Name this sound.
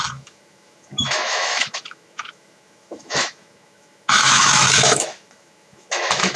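RC car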